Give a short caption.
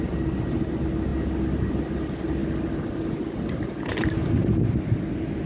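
Railway station ambience.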